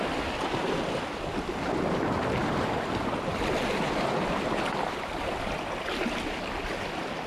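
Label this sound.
ocean waves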